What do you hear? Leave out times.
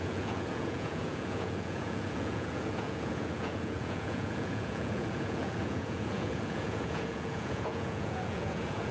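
1963 GE 1,300 hp diesel-electric locomotive running steadily as it hauls a rake of coaches slowly past while shunting, its engine drone mixed with wheel and coach noise.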